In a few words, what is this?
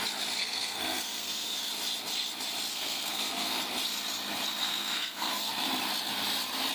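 water spray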